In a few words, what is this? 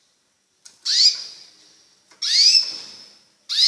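canary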